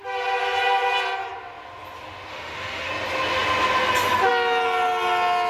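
Canadian Pacific freight locomotive's fouled air horn, its chord sounding off and out of tune, blowing twice. The first blast fades out after about a second and a half. The locomotive's passing rumble builds, and then a second, louder blast starts about four and a half seconds in and holds, its pitch sagging slightly.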